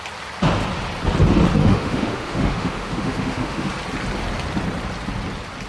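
Heavy rain with a thunderclap that breaks in suddenly under half a second in and rumbles for about a second. The rain then carries on steadily, slowly fading toward the end.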